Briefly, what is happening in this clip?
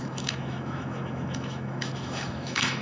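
Coloured pencil rubbing steadily on paper while shading in an area of green grass, a faint scratchy sound.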